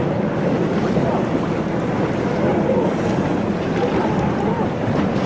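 Steady wind buffeting the microphone over choppy sea water, heard from a small boat.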